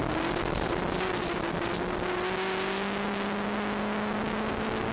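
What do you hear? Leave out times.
Interior sound of a VW Golf GTI MKII rally car at speed on a gravel stage. Its four-cylinder engine runs hard under load, its pitch dropping and climbing again with gear changes and throttle several times. Tyre and gravel noise fills the cabin throughout.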